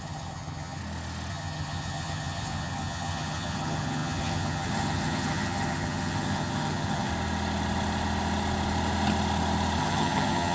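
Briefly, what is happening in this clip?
SportCruiser light-sport airplane's propeller engine running at a steady low power, as when taxiing, growing louder as the plane draws near.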